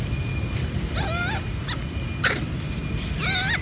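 Young long-tailed macaque calling twice, about two seconds apart: short, high, wavering squeals. Two sharp clicks fall between the calls.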